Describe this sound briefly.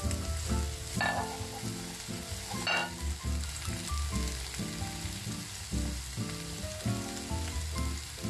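Sliced eggplant, onion and tomato sizzling in a nonstick frying pan as a spatula stirs and turns them, with occasional sharp clicks of the spatula against the pan.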